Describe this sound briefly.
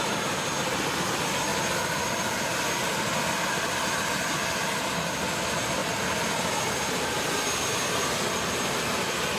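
Eurocopter EC130 light turbine helicopter running on the ground with its rotor turning: a steady, loud rush of rotor and engine noise with a thin high turbine whine over it.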